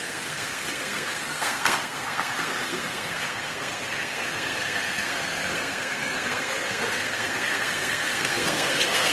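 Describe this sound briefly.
Plarail battery-powered toy trains running on plastic track.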